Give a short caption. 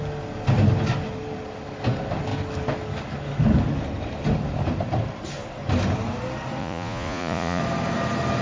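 Peterbilt 520 garbage truck with a McNeilus ZR rear-loader body, its engine growing louder as it drives closer.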